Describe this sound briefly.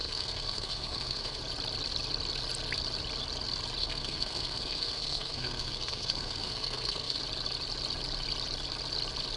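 Steady, even trickling hiss of water, with a few faint ticks scattered through it.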